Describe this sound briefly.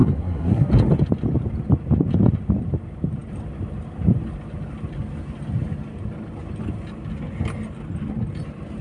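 Vehicle interior on a rough dirt track.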